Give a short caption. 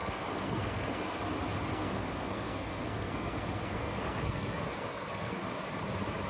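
2008 Hummer H3's 3.7-litre inline five-cylinder engine idling steadily.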